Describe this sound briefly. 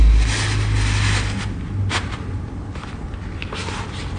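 Hands handling a thick leather knife sheath.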